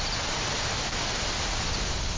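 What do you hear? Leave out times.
Outdoor field ambience: a steady low wind rumble and hiss.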